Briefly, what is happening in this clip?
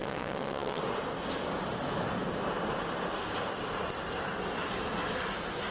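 Jet noise from an Airbus A350's Rolls-Royce Trent XWB engines as the airliner passes low on final approach to land. It is a loud, steady rush that holds level throughout.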